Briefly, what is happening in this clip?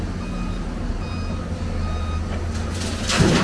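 Heavy diesel engine running steadily.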